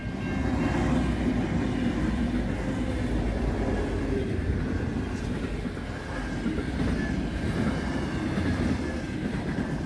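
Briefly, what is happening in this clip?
Aurizon intermodal freight train rolling through a level crossing: a loud steady rumble and clatter of wagon wheels on the rails.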